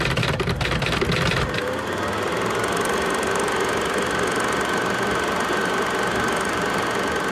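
Typewriter keys clacking rapidly for about the first two seconds, then a steady hiss with a faint thin hum.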